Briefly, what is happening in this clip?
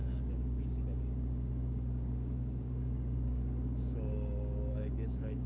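Steady, loud drone of a turboprop airliner's engines and propellers heard inside the cabin.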